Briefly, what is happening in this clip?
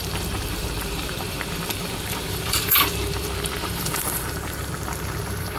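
Coconut-curry laksa broth boiling faintly in a metal pot, a soft steady bubbling.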